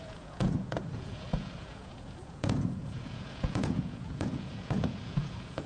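Aerial firework shells bursting with sharp bangs, about a dozen at irregular intervals, some in quick pairs.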